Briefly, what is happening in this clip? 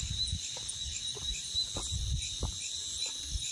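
Night chorus of crickets trilling steadily with a fast even pulse, over irregular low thumps of footsteps and handling on the microphone.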